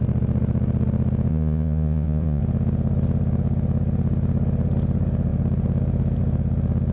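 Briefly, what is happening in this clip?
Triumph Bobber's 1200 cc parallel-twin engine running at low revs in slow traffic, a steady low beat recorded raw from the bike.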